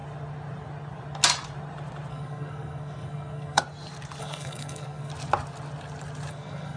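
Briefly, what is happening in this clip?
Okra frying in oil in a pan.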